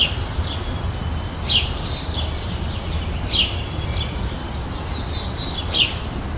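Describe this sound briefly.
Small songbirds chirping: many short, high calls in quick irregular succession, over a faint steady low rumble.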